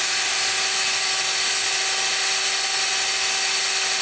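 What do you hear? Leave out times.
Power drill spinning a diamond hole saw into the glazed ceramic base of a plant pot, wetted with water.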